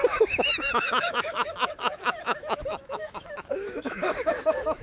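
A couple laughing hard together, a quick string of high, excited laughs that thins out toward the end.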